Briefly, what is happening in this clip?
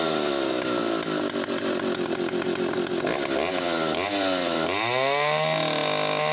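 Vintage West German Solo 60135 92cc two-stroke chainsaw running at idle, with a couple of short throttle blips.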